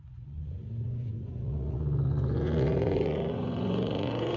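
1998 Ford F-150's Triton V8, on straight-piped dual exhaust with shorty headers, accelerating hard from a pull-away. The exhaust note climbs steadily in pitch, grows much louder over the first two seconds, and then stays loud.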